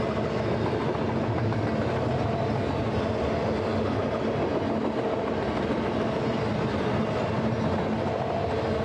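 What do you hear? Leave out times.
Double-stack intermodal well cars rolling past at steady speed: a continuous rumble and clatter of steel wheels on the rails, with a steady hum underneath.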